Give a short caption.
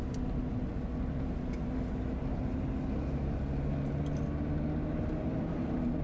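A motor vehicle's engine running under way with a heavy low rumble.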